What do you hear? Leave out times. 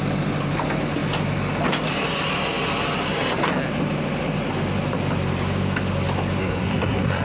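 JCB backhoe loader's diesel engine running steadily at close range.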